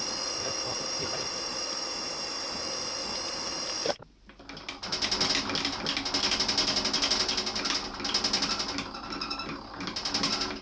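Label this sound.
milling machine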